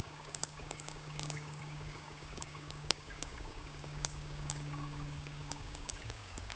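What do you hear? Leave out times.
Wood campfire crackling, with scattered sharp pops and snaps over a faint steady hiss.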